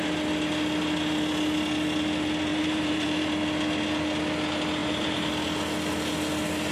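Heavy diesel engine of a tipper truck idling steadily close by, a constant hum with a hiss over it, while the truck spreads gravel for a road base.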